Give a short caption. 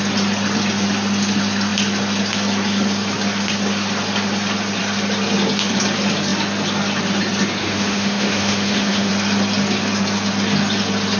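Aquarium filter running: a steady splash and trickle of water over a constant low pump hum, with a few sharp clicks scattered through it.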